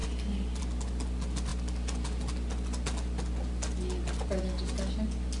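Meeting-room tone: a steady low electrical hum, with light clicks and taps scattered irregularly through it.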